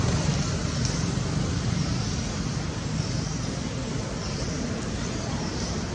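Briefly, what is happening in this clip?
Steady outdoor background noise.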